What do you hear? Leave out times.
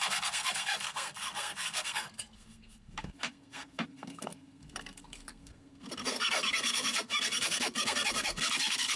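Handsaw cutting by hand into a squared timber post: a fast, steady rasp of saw strokes through the wood, broken by a few short pauses.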